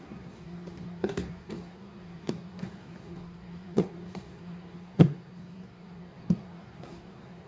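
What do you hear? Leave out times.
A scoop and a stirring utensil clicking and tapping against the basin while thick, foamy baking-soda paste is mixed.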